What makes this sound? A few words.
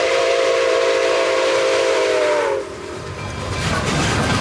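steam locomotive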